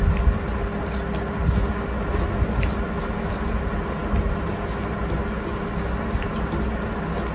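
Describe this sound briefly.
Chewing and the soft squish of rice mixed with dal by hand, with small clicks of fingers against metal plates, over a steady low hum.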